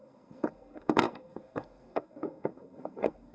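Hands working a yellow plastic Kinder Surprise capsule and the crinkly wrapper of the toy inside: a run of sharp plastic clicks and crackles, the loudest about half a second in.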